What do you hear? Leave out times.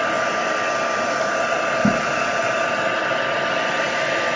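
Craft heat gun blowing steadily: an even whir of rushing air with a thin, steady high whine.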